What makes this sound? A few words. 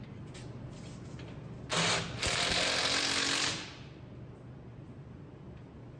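impact wrench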